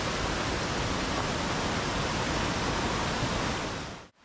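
Steady rush of the Borovniščica stream in full flow, its water level running high. The sound drops away quickly near the end.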